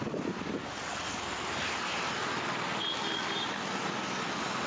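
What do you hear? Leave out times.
Steady road traffic crossing a bridge.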